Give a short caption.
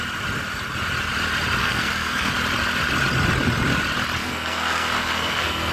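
Motorcycle engine running steadily at cruising speed, with wind rumbling on the microphone in gusts.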